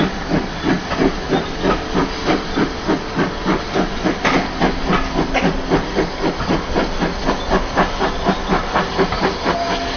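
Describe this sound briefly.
Steam tank locomotive pulling away with a train of coaches, its exhaust chuffing in regular beats that quicken as it gathers speed.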